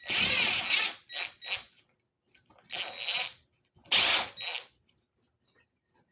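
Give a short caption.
Ridgid cordless drill driving screws to fix a ceiling fan mounting bracket to the ceiling electrical box. It runs in about seven short bursts.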